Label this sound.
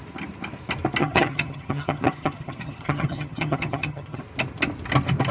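hand tools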